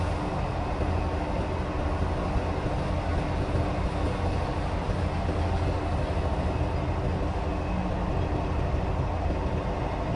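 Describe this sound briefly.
Komatsu hydraulic excavator's diesel engine running at a steady speed, a low hum with a few steady tones over it, while the loaded bucket is held still.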